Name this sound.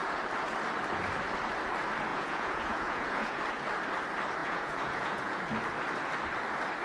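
applause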